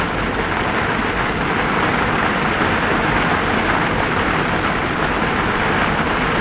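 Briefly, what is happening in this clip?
Light rain falling steadily, an even unbroken hiss of drops.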